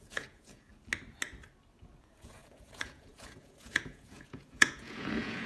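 Knife cutting through a baked cake in a glass dish: a string of sharp, irregular clicks and taps as the blade strikes the glass, with a noisy rasp lasting about a second near the end.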